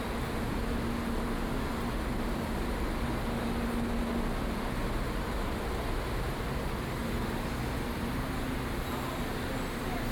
Taipei, Taiwan - Taipei Main Station
Train broadcasting, walking in the Railway platforms, Sony PCM D50 + Soundman OKM II
中正區 (Zhongzheng), 台北市 (Taipei City), 中華民國, 29 June